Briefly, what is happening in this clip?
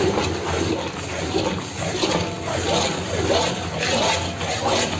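Thin wheat halwa mixture sloshing and bubbling in a large iron kadai as it is stirred.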